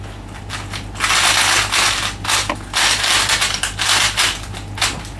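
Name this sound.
Rubik's cube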